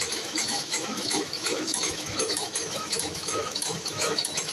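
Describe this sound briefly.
Spring coiling machine running steadily, its wire feed and cutter making a fast, even mechanical clatter as small compression springs are formed from steel wire.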